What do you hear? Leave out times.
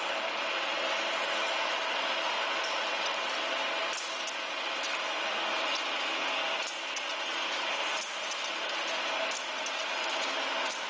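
Can seaming machine running steadily.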